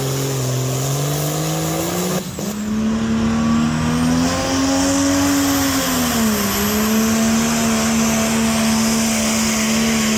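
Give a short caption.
Diesel pulling tractors running at full throttle while hauling a weight sled down the track, loud, with the engine pitch sagging and climbing again.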